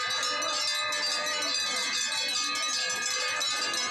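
Many bells ringing together without a break, a dense, steady ringing, with crowd voices underneath.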